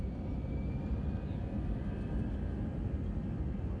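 Jet airliner engines and runway rumble heard from inside the cabin as the plane rolls along the runway: a loud, steady rumble with a faint whine climbing slightly in pitch.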